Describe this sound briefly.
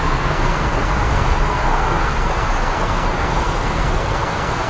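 Heavy rain falling on a city street, a steady hiss.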